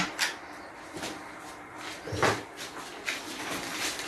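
Kitchenware being handled and set down: a few light knocks and clicks, the strongest about two and a half seconds in.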